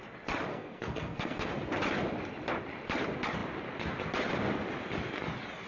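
Fireworks going off: a string of sharp bangs at irregular intervals, roughly two a second, over a continuous hiss of burning sparks.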